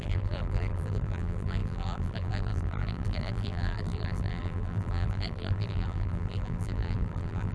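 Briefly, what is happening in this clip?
Steady low rumble of a car being driven, heard from inside the cabin: engine and road noise, with people's voices over it.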